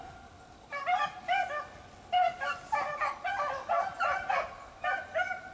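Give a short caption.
Beagles baying while running a rabbit.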